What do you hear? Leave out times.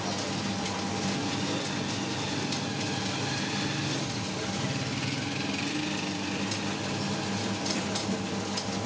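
Motorized naswar (snuff) grinding machine running steadily: a constant motor hum under a continuous rattling clatter as the pestle works the tobacco mix in its tub.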